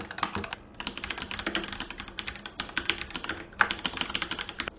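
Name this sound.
computer keyboard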